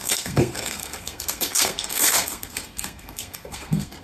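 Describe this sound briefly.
Foil trading-card packets crinkling and rustling in irregular bursts as they are handled and one is torn open, with the cards slid out.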